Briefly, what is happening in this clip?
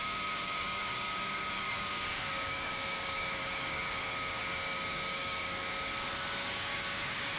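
Catamaran powerboat's engines running flat out as the boat accelerates to over 100 mph, a loud steady engine note whose pitch steps up slightly a few times, over a constant rush of wind and water.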